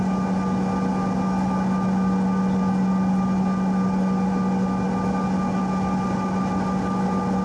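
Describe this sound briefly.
Cabin noise inside a Bombardier CRJ900 regional jet taxiing: its rear-mounted GE CF34 turbofans running steadily at low taxi power, a constant low hum with several steady whining tones above it.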